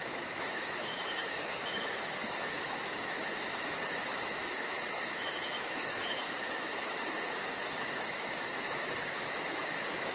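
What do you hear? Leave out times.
Steady chorus of forest insects.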